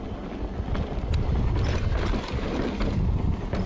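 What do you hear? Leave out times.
Mountain bike being ridden over sandstone slickrock and dirt: tyre rumble and wind buffeting the microphone, broken by frequent clicks and rattles from the bike.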